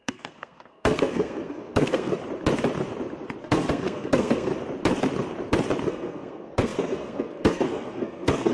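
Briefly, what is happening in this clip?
A 215-shot firework cake firing.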